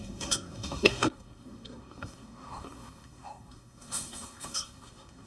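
Sharp clinks of hard items being handled: two about half a second in and two more a little past halfway, each with a short ring.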